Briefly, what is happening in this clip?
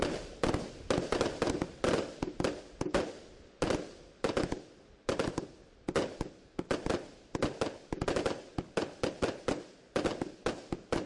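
Compound firework cake firing a continuous barrage.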